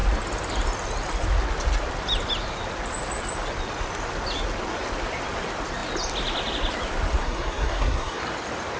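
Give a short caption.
Field-recorded nature ambience: a steady rushing hiss.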